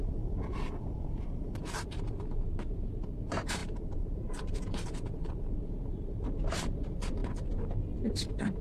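Silicone spatula stirring and scraping thickening chocolate syrup around a metal pan, a run of short, irregular scrapes and soft clicks.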